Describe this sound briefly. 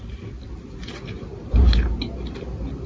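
A person biting and chewing a Peking duck pancake roll with cucumber and spring onion, close to the microphone, with many small crisp clicks of chewing.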